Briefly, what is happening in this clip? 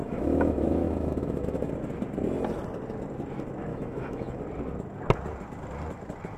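Rotax Junior Max single-cylinder two-stroke kart engine heard from onboard, its note falling as the kart slows.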